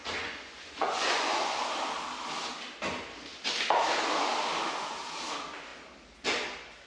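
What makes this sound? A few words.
plastering trowel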